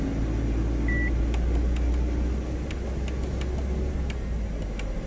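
Tata 1512 truck's diesel engine and road noise droning steadily from inside the cab while driving, with a short high beep about half a second in and a few faint clicks.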